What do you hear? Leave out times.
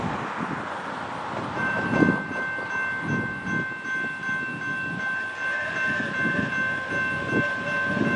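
Norfolk Southern GE AC44C6M diesel locomotive approaching, with a low rumble building steadily.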